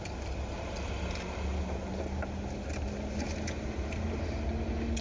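Low steady rumble inside a parked vehicle's cabin with the engine idling, and a faint steady hum joining about a second in. A few faint clicks come from eating and food packaging.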